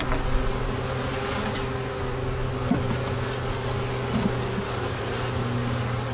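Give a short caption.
Honeybees buzzing steadily around an open nuc hive.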